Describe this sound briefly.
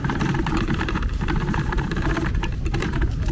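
Ride noise of a bike-share bicycle rolling over a brick-paver path: a steady hum from the tyres and drivetrain with occasional rattling jolts.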